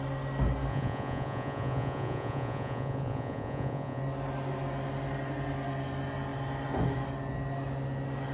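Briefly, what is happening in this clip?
Haas VF-6/40 CNC vertical machining center running, a steady hum of motors with several fixed tones, while its table traverses along the X axis. Six short thumps come at uneven intervals.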